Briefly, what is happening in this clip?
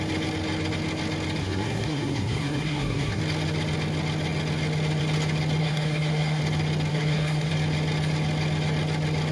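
Inside the cabin of a 2006 Orion VII hybrid transit bus.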